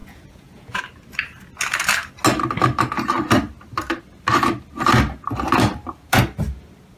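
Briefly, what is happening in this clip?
Plastic clicks and clatter of a cassette being pushed into a Technics RS-B905 cassette deck's door and the door snapped shut.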